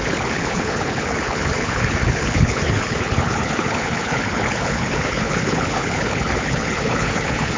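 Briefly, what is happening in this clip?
Water of a small rock cascade falling over several tiers into a pond, a steady splashing rush.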